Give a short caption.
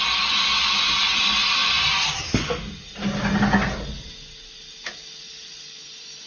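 Compressed air hissing.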